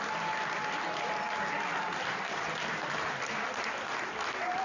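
Audience applauding, dense continuous clapping, with a long steady high whistle held for a couple of seconds near the start and another beginning near the end.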